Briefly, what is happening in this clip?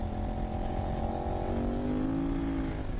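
KTM 1190 Adventure R's V-twin engine, running through an Akrapovic muffler with its baffles removed, revving up and easing off again and again as the bike is ridden, over a steady low rumble of wind and ground noise.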